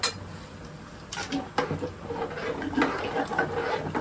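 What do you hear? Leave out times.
A metal ladle stirring a thick, wet lentil mixture in an aluminium pot, with scattered light clinks and scrapes of metal on the pot and soft squelching of the mixture.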